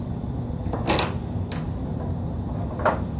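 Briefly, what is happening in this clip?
Scattered clicks and light metallic taps of hand screwdrivers and screws working on the sheet-metal chassis of an HP Designjet Z3100 large-format printer being dismantled, over a steady low hum.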